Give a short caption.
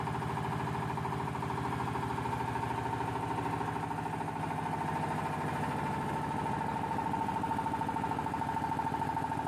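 Yanmar TF300 single-cylinder diesel engine driving a 31 kVA generator, running very smoothly and steadily at idle, with a steady high-pitched hum over the engine note.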